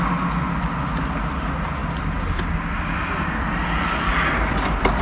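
Steady low hum of a car idling, heard from inside the cabin.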